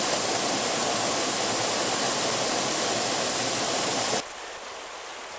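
Water rushing over small rock-ledge cascades in a creek. About four seconds in, the sound cuts off abruptly and gives way to a quieter, steady rush of river water.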